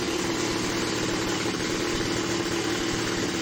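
A freshly swapped-in 400 cc two-stroke motorcycle engine running steadily at idle, its carburettor not yet set.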